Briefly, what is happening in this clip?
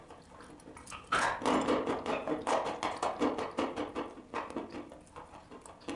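Dry white chalk crunching between the teeth at close range.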